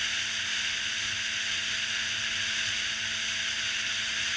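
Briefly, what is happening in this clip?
Suzuki GSX-R 600 inline-four engine droning at a steady highway cruise, its pitch nearly constant and creeping up slightly, under heavy wind rush on the microphone.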